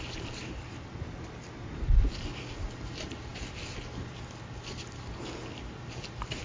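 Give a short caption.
Soft crinkly rustling of plastic gloves and cookie dough being rolled into balls by hand.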